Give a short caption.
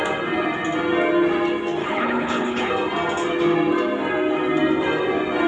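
Bristol Cathedral's ring of eight church bells, a 21 cwt ring tuned to E flat, being change rung: an unbroken stream of bell strikes heard from the ringing chamber beneath the bells.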